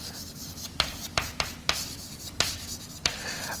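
Chalk writing on a blackboard: faint scratching with about six short, sharp taps as the chalk strikes the board.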